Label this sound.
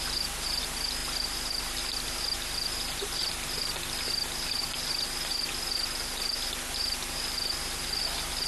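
cricket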